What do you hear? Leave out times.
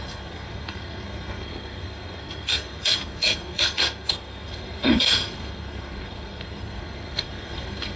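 Metal fork and spoon clinking and scraping against a plate.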